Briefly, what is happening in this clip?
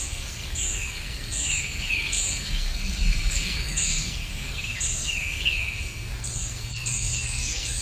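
Several birds singing in the early-morning chorus, with many short, falling notes repeating throughout over a faint low rumble.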